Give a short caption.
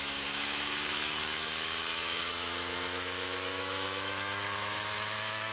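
The 100 cc engine and rotors of a homemade coaxial radio-controlled helicopter running in a hover.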